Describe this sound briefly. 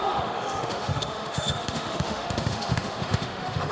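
Indoor volleyball play: repeated thuds of the ball being struck and bouncing on the court, with sneaker footfalls and players' voices calling out.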